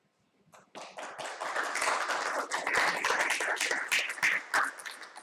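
Audience applauding. The clapping starts about a second in, swells, and dies away near the end.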